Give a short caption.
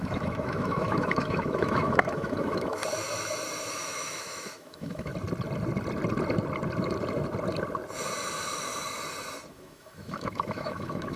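A scuba diver breathing through a regulator underwater, about three full breaths: each in-breath is a short, high hiss through the demand valve, and each out-breath is a longer rush and rumble of exhaust bubbles.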